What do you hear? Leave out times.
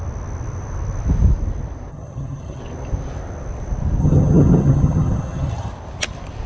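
Low rumble of wind on a body-worn microphone, with a few handling knocks and clicks. Late on comes a brief wordless hum of a man's voice.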